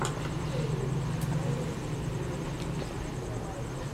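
A few faint clicks of a metal spoon against a plate over a steady low background hum.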